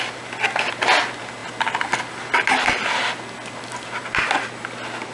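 A knife cutting into a pumpkin pie and scraping and tapping against its aluminium foil pan as a slice is pried out: short scrapes and scattered clicks, the sharpest click about three and a half seconds in.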